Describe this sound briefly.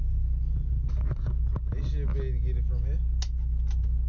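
Steady low engine and road rumble inside a moving vehicle's cab as it rolls slowly over a rough lot.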